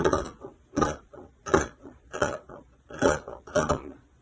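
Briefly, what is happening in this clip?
Scissors cutting through several layers of folded fabric along a curved neckline.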